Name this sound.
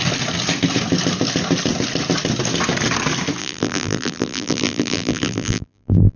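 toy dog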